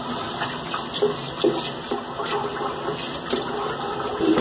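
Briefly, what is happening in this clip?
Bathroom tap running into a sink with small splashes as the face is rinsed after a shave.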